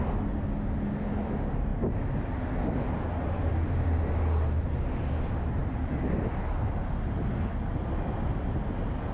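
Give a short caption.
Bus engine running with steady tyre and road noise while on the move.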